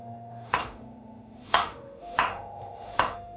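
Kitchen knife slicing a peeled onion on a wooden cutting board: five sharp cuts, each ending in a knock of the blade on the board, a little under a second apart.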